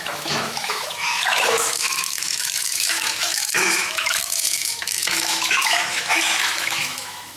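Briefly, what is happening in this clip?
Bathwater splashing and sloshing as a toddler plays in a bubble bath.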